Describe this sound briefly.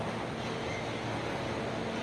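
R160 subway train standing in the station with its doors open, its onboard equipment giving a steady hum over the platform noise.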